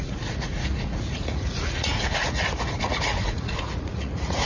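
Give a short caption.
Paper tissue rubbing and wiping over a remote control's circuit board, a run of irregular scratchy rustling strokes as the board is cleaned.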